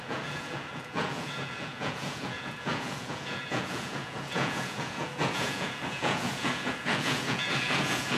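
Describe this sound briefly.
Steam locomotive CNJ 113 working hard as it approaches, its exhaust chuffs coming quicker and louder.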